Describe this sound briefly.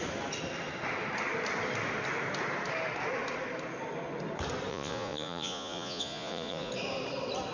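Table tennis ball strikes: irregular sharp clicks of the plastic ball hitting bats and tables during rallies, over steady background chatter in a large sports hall.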